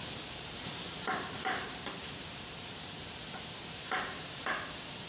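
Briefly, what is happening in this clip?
Chef's knife dicing a peeled apple on a wooden cutting board: about nine sharp knocks of the blade hitting the board, irregular and often in pairs, over a steady low hiss.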